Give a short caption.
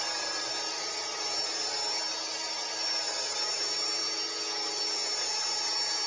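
Power drain snake running, spinning its cable inside a clogged kitchen-sink drain pipe with a steady motor whine.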